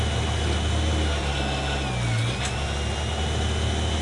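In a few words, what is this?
car engine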